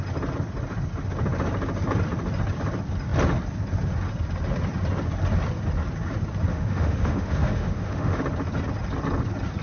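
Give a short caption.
A vehicle driving along a paved road, heard from inside the cab: a steady low rumble of engine and tyres.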